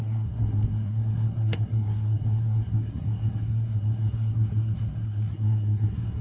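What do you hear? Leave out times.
Steady low engine rumble heard from inside a bus cabin while riding a cable ferry, with a few faint light clicks.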